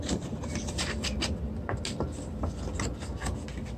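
Green card paper being folded and creased by hand along its printed lines: soft rustling with a string of small crackles and ticks, the sharpest about halfway through.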